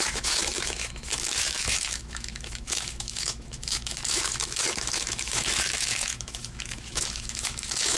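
Foil wrapper of a trading-card pack crinkling and tearing as it is ripped open by hand, then cards being handled and slid through, in irregular bursts of crackly rustling.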